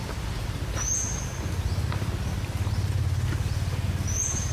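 Outdoor forest ambience: a steady low rumble, with two short high bird chirps about three seconds apart and a few faint clicks.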